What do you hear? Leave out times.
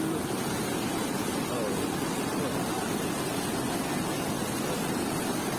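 Steady rush of white water pouring through an open dam sluice gate.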